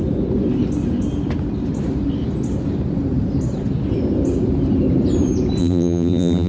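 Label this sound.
jet airliner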